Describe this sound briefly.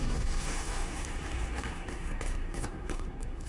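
A deck of divination cards being shuffled by hand: a steady papery rustle with many quick clicks as the cards strike one another.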